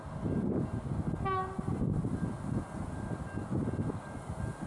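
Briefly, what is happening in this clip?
Victorian Railways K-class steam locomotive K183 passing close by with a train of carriages.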